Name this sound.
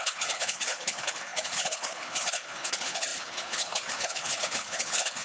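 radial aircraft engine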